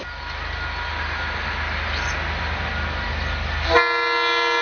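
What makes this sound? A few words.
diesel locomotive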